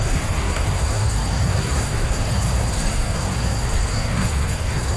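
Outdoor insect chorus of steady and pulsing high-pitched tones, over a low rumble of wind on the microphone, with a couple of faint clicks.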